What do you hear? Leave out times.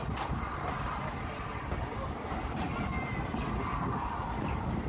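A steam-hauled train rolling past: a steady rumble of wheels on rails.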